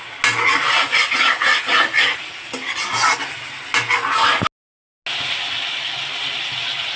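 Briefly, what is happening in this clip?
Steel spatula scraping and stirring chicken masala around a metal kadai in quick strokes, with clinks against the pan and the oil sizzling.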